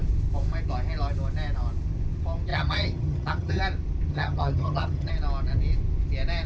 In the train from Bangkok to Surathani the conductor is explaning something in quite some length (5 min.?) directly (not via intercom) to the travelers. I the end his translation for me says: no smoking.